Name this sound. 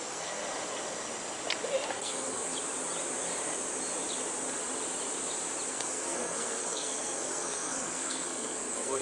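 cicada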